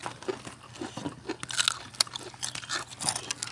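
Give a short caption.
Close-up eating sounds: many irregular, sharp crunches and chewing as people bite into crisp crispy pork rinds and green papaya salad.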